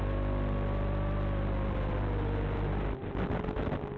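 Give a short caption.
Eachine Racer 250 Pro racing quadcopter in flight, heard over the FPV video link.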